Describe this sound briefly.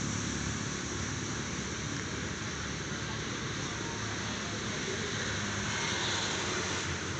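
Street traffic on a wet road.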